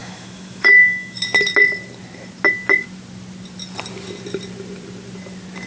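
Glass jar clinking: about five sharp taps between a half and two and a half seconds in, each leaving a short ringing note. Fainter ticks follow.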